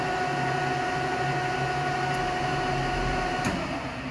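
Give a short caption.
Metal lathe running with a steady whine while it takes a light facing cut on a small part held in a collet.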